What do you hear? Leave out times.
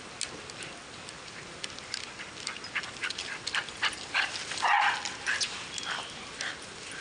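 Steps crunching in snow as dogs run and play.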